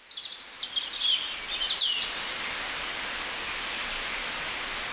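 Outdoor morning ambience fading in from silence: a steady hiss with a few short, high bird chirps in the first two seconds and faint thin whistled calls later on.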